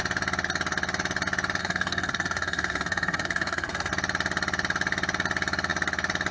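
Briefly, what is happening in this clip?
Outrigger boat's engine running steadily while under way.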